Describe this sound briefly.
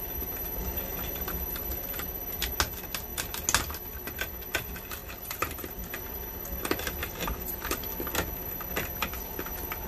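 Twin-shaft shredder running.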